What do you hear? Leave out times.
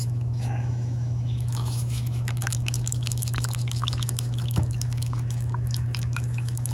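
A wet cloth being squeezed and worked in water in a plastic gold pan.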